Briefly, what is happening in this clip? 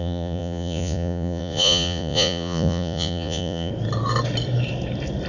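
Metal fork and knife clinking and scraping against a ceramic plate while cutting through an omelette. There are scattered sharp clinks.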